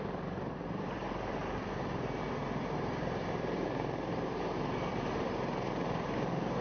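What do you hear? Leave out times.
Sikorsky CH-53K King Stallion heavy-lift helicopter running on the ground, its three turboshaft engines and turning rotors making a steady, dense noise.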